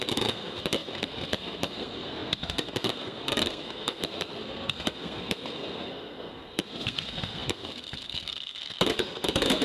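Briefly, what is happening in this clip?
Night mascletà fireworks: a rapid, unbroken barrage of bangs and crackling from aerial shells.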